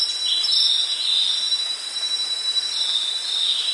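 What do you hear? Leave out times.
Tropical rainforest ambience dominated by insects: a steady high insect whine.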